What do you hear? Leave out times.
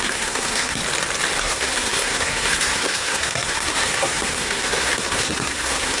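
Steady rain falling on leaves, with individual drops ticking throughout.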